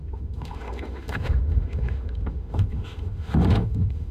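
Kayak paddle strokes through the water, under a low wind rumble on the microphone, with one loud sudden thump about three and a half seconds in.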